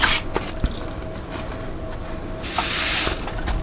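Sheet of paper rustling and shredded flake pipe tobacco sliding off the folded paper into its small cardboard box. There are a few light clicks of handling near the start, then a soft hiss of sliding lasting under a second, about three seconds in.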